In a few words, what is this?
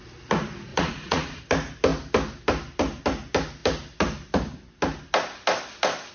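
hammer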